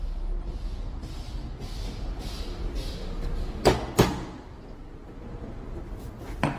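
Sharp metal-on-metal clinks, two quick pairs a few seconds apart, as a steel rod and small gear are knocked against a part held in a steel bench vise. Before them, a faint rasp repeats about twice a second.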